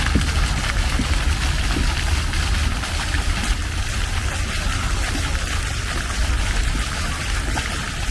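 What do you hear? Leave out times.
Water from small fountains splashing and trickling steadily, with a low rumble underneath.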